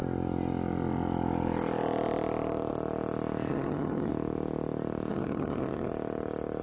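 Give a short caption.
Motor and propeller of a radio-controlled model airplane droning steadily in flight.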